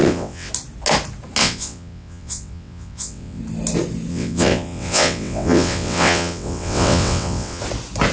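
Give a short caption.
Irregular sharp clicks and light knocks of hands working on scooter wiring and plastic handlebar parts.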